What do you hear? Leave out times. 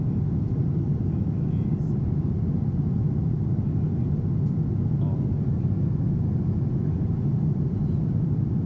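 Steady cabin noise of a Boeing 787-10 in flight, heard from a passenger seat: an even, low rumble of engines and rushing air.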